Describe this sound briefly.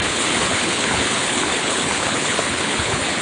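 Mountain stream rushing over boulders and small cascades, a steady, unbroken rush of water with a few faint ticks.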